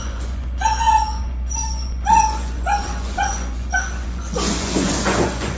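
Husky puppy giving a string of about six short, high-pitched yips and whimpers while climbing a wire playpen, followed about four and a half seconds in by a second-long scuffling burst as it comes down from the pen.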